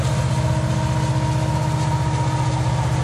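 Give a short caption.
Approaching diesel train locomotive: a steady low engine rumble with a faint steady hum above it, growing louder as it nears.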